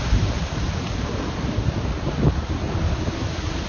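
Surf churning where a lava stream pours into the sea, with wind buffeting the microphone: a steady rushing noise with low thumps, a sharper one about two and a half seconds in.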